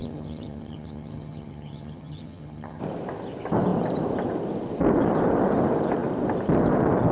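Explosions: a rumble dies away, then a run of sudden blasts, the loudest about four and a half and six and a half seconds in, each trailing off into a long rumble.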